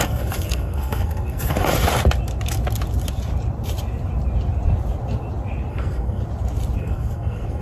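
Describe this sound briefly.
Handling noises of thin plastic cups and potting soil as tomato seedlings are repotted: irregular crinkles, taps and scrapes, a few of them louder, over a low steady rumble.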